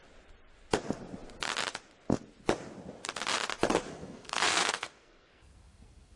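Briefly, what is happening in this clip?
Consumer firework battery (cake) firing shot after shot: sharp bangs of shells bursting, with short hissing launches.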